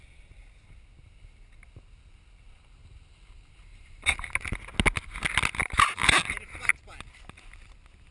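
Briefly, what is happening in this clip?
A snowboard sliding and scraping over packed snow, with wind rushing on an action camera's microphone. The scraping comes in louder, rough spells.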